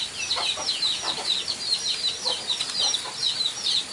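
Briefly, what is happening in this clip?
Chickens peeping.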